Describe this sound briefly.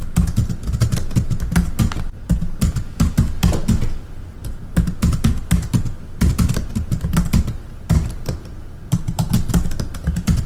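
Computer keyboard being typed on in quick, irregular runs of keystrokes, broken by short pauses.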